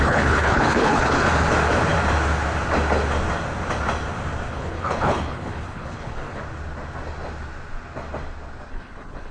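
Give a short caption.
JR KiHa 110 diesel railcar passing close by.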